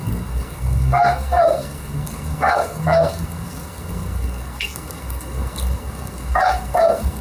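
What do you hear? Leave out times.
A dog barking: four quick barks.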